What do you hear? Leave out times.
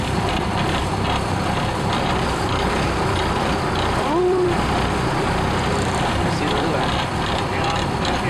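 Steady drone of a sport-fishing boat's engine running at low speed.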